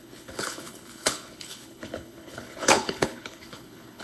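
A sealed box of trading cards being opened by hand: rustling of wrap and cardboard with a few sharp taps and crackles, the loudest cluster about three seconds in.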